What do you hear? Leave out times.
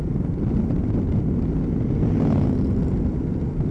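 Wind buffeting the microphone of a camera on a moving bicycle: a loud, steady low rumble.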